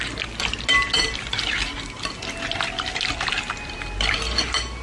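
Wire whisk stirring thick cranberry sauce and dressing in a glass bowl: wet squelching and sloshing with light clinks of the wires against the glass, including a couple of sharper clinks about a second in.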